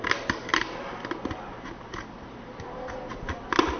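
Thin plastic PET soda bottle crackling and clicking as it is handled, with irregular sharp crackles that are loudest near the end.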